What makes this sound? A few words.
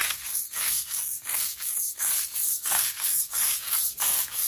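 broom scrubbing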